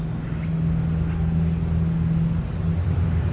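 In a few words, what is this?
vehicle engine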